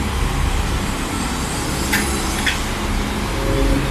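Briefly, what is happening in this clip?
Steady low rumble of city street traffic.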